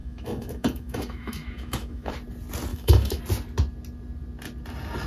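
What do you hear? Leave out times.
Cardboard box being opened: a utility knife slitting the packing tape on top, with irregular sharp taps and knocks of hands on the cardboard.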